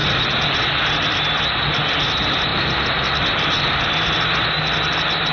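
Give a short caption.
Gptoys Aviax F2C quadcopter's electric motors and propellers running steadily in flight, heard through the drone's own onboard camera microphone.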